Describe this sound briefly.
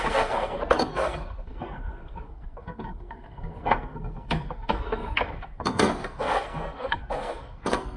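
Irregular clicks, taps and scrapes of metal parts being handled as an A/C line and its fitting are worked into place at the condenser in a tight space.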